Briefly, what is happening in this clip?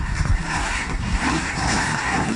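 Skateboard wheels rolling on rough, gritty concrete.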